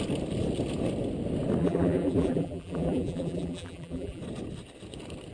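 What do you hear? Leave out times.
Mountain bike rolling fast down rocky, gravelly singletrack: a loud, steady rumble of tyres over loose stones, with the bike rattling.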